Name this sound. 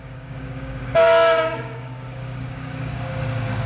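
train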